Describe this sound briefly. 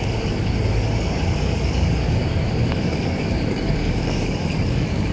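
Steady outdoor street noise with a low, even engine-like hum.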